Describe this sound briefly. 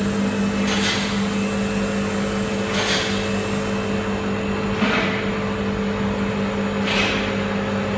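DPF flash cleaning machine running with a steady electric hum.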